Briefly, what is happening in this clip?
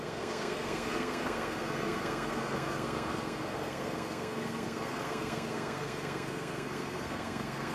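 Steady engine drone: a few held low tones under a constant hiss.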